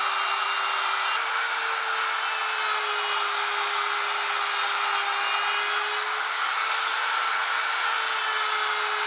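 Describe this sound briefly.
Plunge router with a 3/4-inch mortising bit running continuously while cutting a shallow recess into a plywood workbench top.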